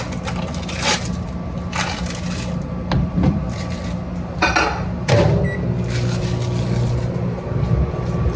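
Kitchen food-prep handling sounds: crinkling of a plastic cheese-slice wrapper being peeled, soft clicks and rustles, and one sharp clatter of a dish about five and a half seconds in, over a steady low hum.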